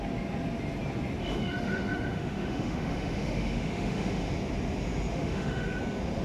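Steady low rumble of a Taipei Metro train running through the station, with a few faint, brief high tones over it.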